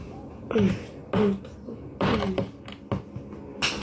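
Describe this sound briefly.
Handling noise from a tough plastic toy being forced open.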